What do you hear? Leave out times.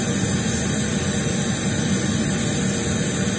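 Steady measurement noise, an even hiss across the whole range, played through a custom line-array speaker box with two 10-inch drivers and a tweeter to measure their combined frequency response. In this setting the 10-inch drivers are wired in reversed polarity to the tweeter, which leaves a cancellation between the two.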